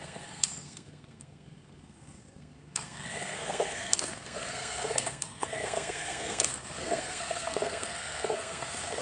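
Small geared electric motor of a homemade wired RC tractor whirring as it runs under the load of a brick-laden trolley. The whir starts about two and a half seconds in and wavers, with a few sharp clicks.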